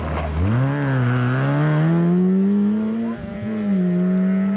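Rally car engine accelerating hard, its pitch climbing steadily for about three seconds, dropping briefly as it changes gear, then holding high.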